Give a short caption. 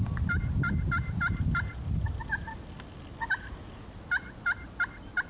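Turkey yelping.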